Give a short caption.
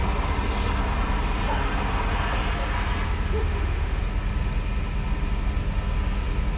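Dense ambient drone.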